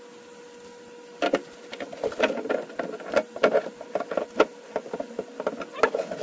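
Pipe wrench clicking and knocking against a threaded plastic tank-adapter fitting and the plastic drum as the fitting is turned tight to seal it against leaks. The irregular clicks start about one and a half seconds in, over a faint steady hum.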